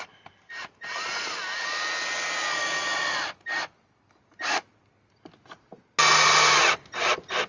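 Cordless Milwaukee drill-driver driving 1.5-inch #8 Phillips screws through wooden framing into a plywood box. The motor runs steadily with a whine for about two and a half seconds, then gives a shorter, louder burst later on. Clicks and knocks from handling the tool come in between.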